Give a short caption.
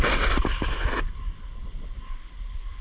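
Footsteps on a wet, slushy, icy road, a run of short clicks and squelches.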